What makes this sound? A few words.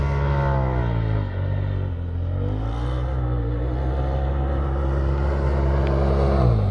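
UTV engine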